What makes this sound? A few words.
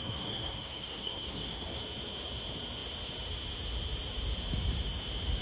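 jet engine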